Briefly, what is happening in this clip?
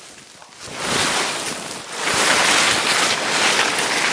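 Heavy Atuk Cree canvas tent dragged by its peak over snow, the fabric rustling and sliding in surges.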